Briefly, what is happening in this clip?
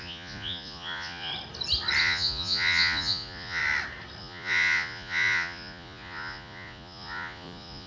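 Crows cawing over and over in bouts of harsh calls, with quieter gaps between the bouts.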